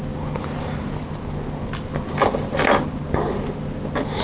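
Hard plastic fishing lures being handled: a few clicks and taps, the loudest a little before the three-second mark, then a short rustle near the end, over a steady low hum.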